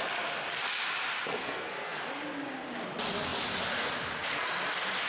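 Ice hockey rink sound during play: a steady scraping hiss of skate blades on the ice, turning louder about two and a half seconds in, with faint distant calls from players.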